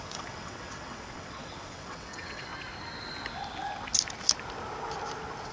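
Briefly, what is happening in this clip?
Cats feeding from plastic food containers: scattered sharp clicks and taps.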